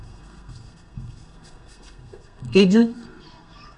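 Marker pen writing on a whiteboard in short scratchy strokes, squeaking briefly near the end.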